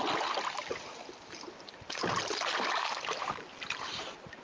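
Giant snakehead thrashing at the water surface beside the boat: splashing in two bursts, one at the start and another about two seconds in.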